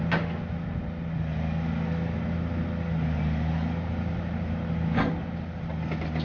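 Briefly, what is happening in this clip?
Volvo long-reach demolition excavator's diesel engine running steadily as it works.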